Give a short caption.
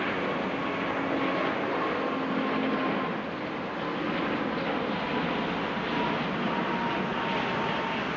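Airbus A380's four Rolls-Royce Trent 900 turbofans at takeoff thrust as the airliner climbs out: a steady jet roar with faint whining tones slowly falling in pitch.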